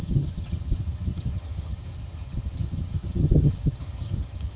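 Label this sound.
engine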